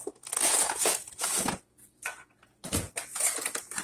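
Cardboard box and plastic packaging rustling and scraping as a miniature toy playset's contents are pulled out of the box. It comes in short bursts with a brief pause midway and a soft knock about three seconds in.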